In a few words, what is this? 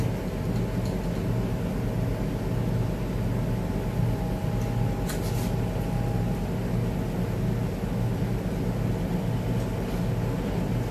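hand tools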